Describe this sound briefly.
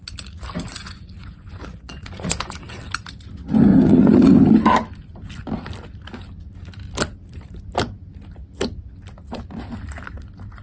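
Sticky slime full of sprinkles and beads being squished and kneaded by hand, giving scattered sharp clicks and pops.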